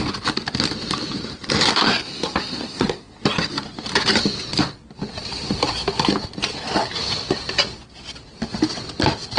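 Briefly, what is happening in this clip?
Cardboard booster box being pried and torn open by hand: irregular crinkling, scraping and rustling of the card.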